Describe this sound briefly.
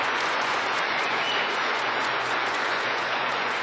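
A large audience applauding.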